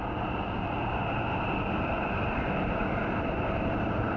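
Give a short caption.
Subway train running through a tunnel.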